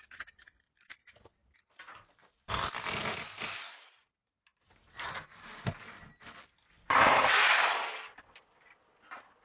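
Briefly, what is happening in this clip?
Galvanised steel drywall studs clinking and scraping as they are handled and cut with hand snips.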